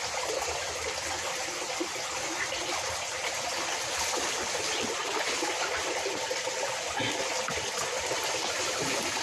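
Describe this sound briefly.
Steady trickling of a small forest stream.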